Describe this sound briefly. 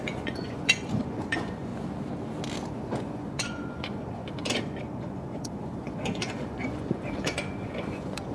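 Scattered light metallic clicks and taps of hand work on a 1947 Indian Chief motorcycle's engine while new spark plugs are fitted, with the engine not running.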